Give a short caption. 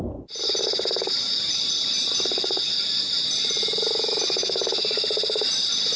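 Rainforest ambience.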